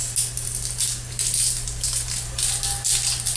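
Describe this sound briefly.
A chocolate wrapper crinkling and tearing as it is worked open by hand, in irregular rustles.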